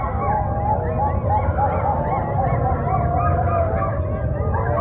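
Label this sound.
choir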